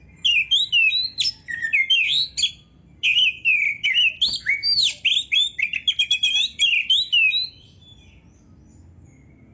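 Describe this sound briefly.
Black-breasted Oriental magpie-robin (kacer) singing loud, quick runs of varied high whistled notes and trills in three bouts.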